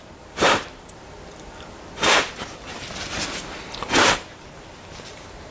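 Aerosol carburetor cleaner sprayed in four short hissing bursts, unevenly spaced, into a carburetor body to flush its passages.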